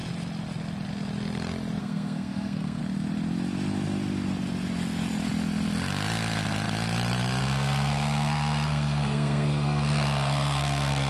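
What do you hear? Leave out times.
A small off-road vehicle's engine running and revving as it rides over dirt, its pitch rising and falling with the throttle.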